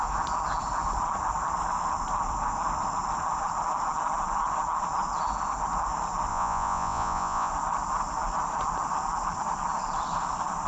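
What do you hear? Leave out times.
Dense breeding chorus of frogs: many short calls overlapping into a continuous flickering chatter, under a steady high insect drone.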